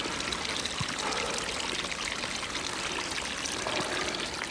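Small mountain stream running steadily over rocks, a faint, even sound of flowing water.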